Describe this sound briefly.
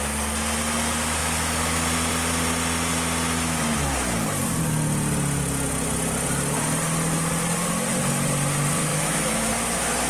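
Chery SQR484F 2.0-litre 16-valve four-cylinder petrol engine revved and held at high revs.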